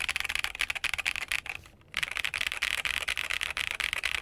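Fast typing on a Monsgeek M3W aluminium tenkeyless mechanical keyboard with Akko switches: a dense run of key clacks, free of ping, that breaks off briefly a little under two seconds in and then carries on.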